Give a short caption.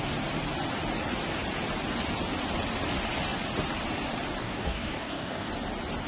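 Rushing, splashing water as cars and a van drive through deep floodwater on a road.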